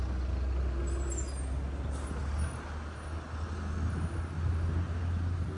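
A motor vehicle riding through city traffic: a steady low engine and wind rumble on the microphone, with a few brief high hisses about one to two seconds in.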